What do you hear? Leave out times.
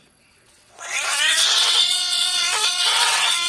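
Budgett's frog screaming in defence when poked.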